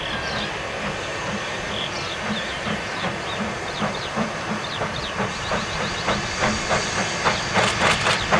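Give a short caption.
Narrow-gauge steam locomotive working a passenger train, its exhaust chuffing in a quick, even rhythm that grows steadily louder as it approaches.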